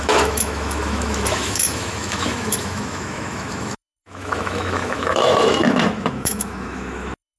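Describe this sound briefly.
Water bubbling in a pan of vegetables and whole spices, a faint steady sound, with a few sharp clinks of utensils or a glass lid against the pan.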